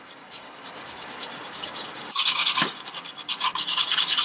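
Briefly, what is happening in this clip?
Leather edge being burnished by hand with quick back-and-forth rubbing strokes on a leather tool sheath.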